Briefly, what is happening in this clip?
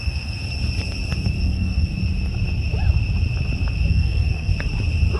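Steady insect drone, high and unbroken, over a low rumble, with a few faint scattered clicks.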